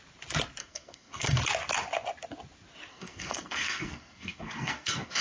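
Two dogs eating rice off a metal fork: irregular clicks and taps of fork, teeth and mouths, loudest in a quick cluster about a second in.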